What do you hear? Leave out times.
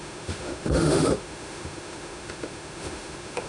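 Hand embroidery with a needle and white thread through fabric stretched in a hoop, stitching a flower petal.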